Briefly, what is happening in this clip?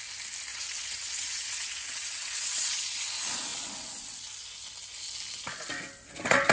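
Steak and cherry tomatoes sizzling in oil in a cast-iron skillet over a wood fire: a steady frying hiss with a few sharp pops.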